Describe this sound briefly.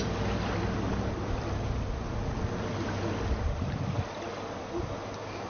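Wind rumbling on the microphone over a steady wash of small waves at the shore.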